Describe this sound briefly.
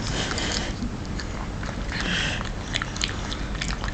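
A pug biting and chewing raw carrot.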